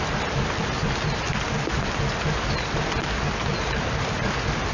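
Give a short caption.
Light rain falling steadily, with a few louder drips.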